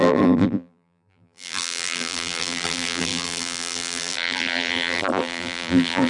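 Kitchen tap running into a stainless steel sink, water splashing on trays being rinsed under it. It opens with a brief clatter of the trays being handled, then the water comes on about one and a half seconds in. It runs loudest at first, then softer from about four seconds in, with a couple of knocks as the trays bump the sink.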